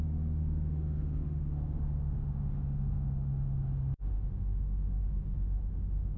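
Steady low drone of a Toyota HiAce Commuter diesel van's engine and road rumble heard inside the cab while driving, with two brief dropouts where the sound cuts.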